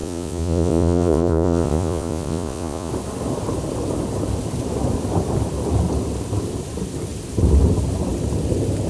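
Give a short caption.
Thunder rumbling.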